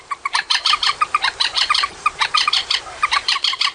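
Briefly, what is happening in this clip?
Common moorhen calling: short, pitched notes given in quick runs, with brief pauses between the runs.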